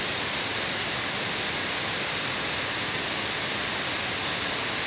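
Steady hiss of the recording's background noise, unchanging, with no other sound.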